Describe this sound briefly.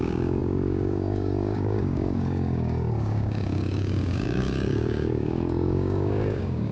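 Small pit bike engines revving up and down, rising and falling in pitch again and again as the throttle opens and closes.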